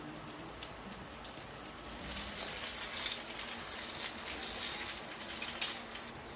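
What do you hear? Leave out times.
Samosas frying in a pan of oil.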